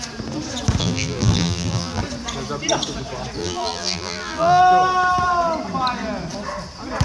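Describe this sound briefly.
A basketball bouncing on a hard court, repeated sharp irregular thuds of dribbling and passing during play. Players' voices call out over it.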